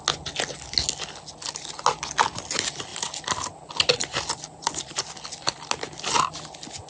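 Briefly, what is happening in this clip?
Sticky glossy slime being squeezed and pulled by hand out of a squeeze bottle, making irregular sharp pops and crackles.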